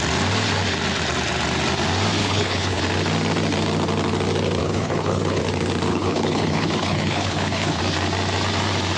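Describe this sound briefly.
Turbocharged drag-race car engine idling steadily after a fresh start, being warmed up on stands.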